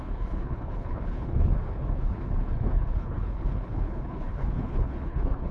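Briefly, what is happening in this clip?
Car driving slowly in traffic, heard from inside the cabin.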